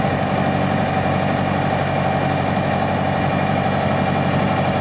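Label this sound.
tractor engine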